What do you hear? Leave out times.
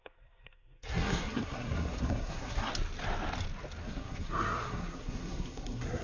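Mountain bike riding down a dirt woodland trail.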